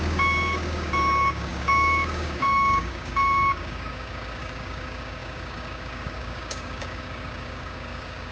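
John Deere 410G backhoe loader's backup alarm beeping at an even pace, about three beeps every two seconds, over its running diesel engine. The beeps stop about three and a half seconds in and the engine keeps running steadily.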